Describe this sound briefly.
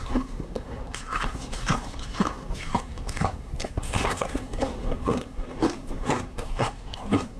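Close-miked crunching of frozen matcha shaved ice being chewed, a fast, irregular run of crisp crunches and crackles.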